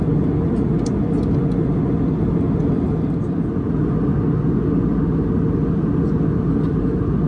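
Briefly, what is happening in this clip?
Steady cabin noise of a jet airliner in cruise: the even, deep drone of the engines and airflow heard inside the cabin by a window seat.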